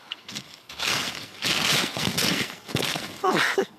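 Dry fallen leaves and forest litter rustling and crunching in bursts as they are dug through and pushed aside by hand to uncover a buried box, starting about a second in. A short falling voice sound, like a grunt, comes near the end.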